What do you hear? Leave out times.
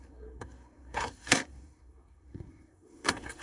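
Plastic clicks and rattles from a thin screwdriver prying at a clip in a car's steering-column trim and module.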